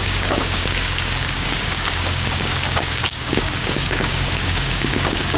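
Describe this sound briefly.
Steady rainfall with many separate drop impacts ticking through an even hiss.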